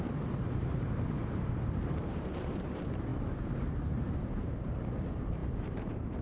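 Wind rushing over the microphone of a riding Kawasaki Z900RS at cruising speed, with the bike's inline-four engine running steadily underneath.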